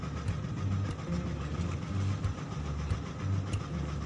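Fishing boat's engine running steadily, with a heavy low throb that swells and fades about once a second and a steady hum above it.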